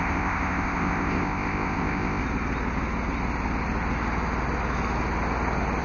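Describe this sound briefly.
Steady low rumble, like a road vehicle running.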